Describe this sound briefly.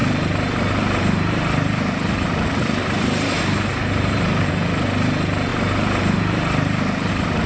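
Maryland State Police AgustaWestland AW139 helicopter running with its rotor turning: a steady, loud engine and rotor noise with a low, rhythmic beat from the blades.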